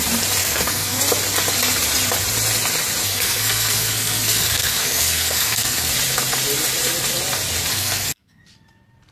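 Pieces of pig's head frying in hot oil in a wok over a wood fire: a steady sizzle with scattered pops. It cuts off suddenly about seven and a half seconds in.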